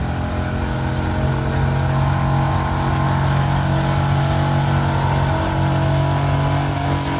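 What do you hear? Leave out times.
Loud gas-engine pickup truck at full throttle pulling a weight-transfer sled, its engine held at high revs for most of the pull.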